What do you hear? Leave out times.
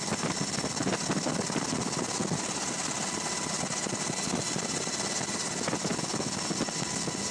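Black Hawk helicopter in flight, heard from inside the cabin.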